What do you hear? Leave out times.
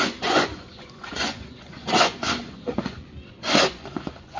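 Concrete being mixed by hand with hoes and shovels.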